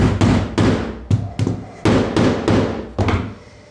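Shop-made wedges being tapped in to lock a board tight on a CNC spoil board: about ten sharp knocks in quick groups of two or three.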